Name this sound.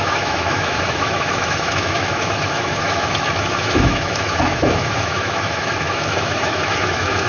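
frying chicken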